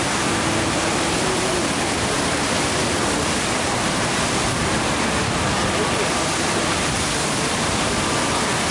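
Steady rush of water from a FlowRider sheet-wave machine, a thin, fast sheet of water pumped up over its padded wave surface.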